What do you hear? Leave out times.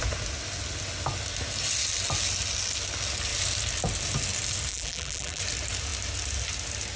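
A steady sizzling hiss with scattered sharp clicks and a low hum underneath.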